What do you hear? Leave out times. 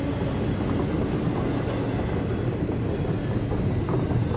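Double-stack intermodal freight cars rolling past close by: a steady rumble of steel wheels on rail with occasional sharp clicks, and a faint high wheel squeal at times.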